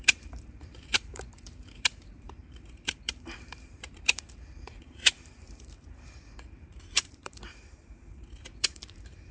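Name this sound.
knife batoning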